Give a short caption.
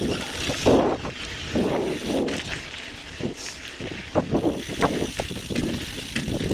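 Intense Recluse carbon mountain bike descending a dry, rocky dirt singletrack: tyres crunching and rumbling over the dirt, with sharp clicks and rattles from the bike over bumps, in uneven surges that rise and fall.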